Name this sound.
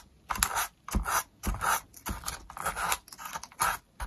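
sandpaper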